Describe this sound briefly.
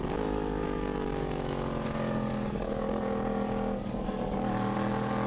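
Yamaha MT-10's crossplane inline-four engine heard from onboard on a track lap. The revs climb and drop as the bike accelerates and slows for corners.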